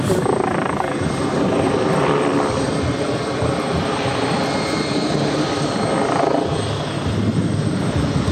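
MBB Bo 105 helicopter flying aerobatic manoeuvres overhead: a steady, fast rotor chop from its four-blade hingeless main rotor, mixed with the sound of its twin turboshaft engines.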